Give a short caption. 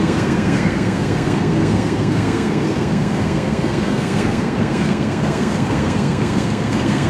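Freight train of covered hopper cars rolling past on curving track: a steady rumble and clatter of steel wheels on the rails.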